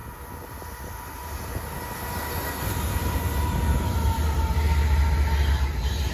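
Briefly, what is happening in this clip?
BNSF double-stack intermodal freight train passing on a curve.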